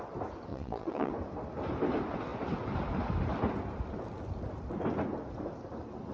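Many distant gunshots and fireworks going off across the city, blending into a continuous rolling rumble, with sharper reports standing out every second or two.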